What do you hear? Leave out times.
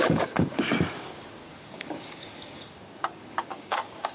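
Magazine handling on a Galil-pattern rifle.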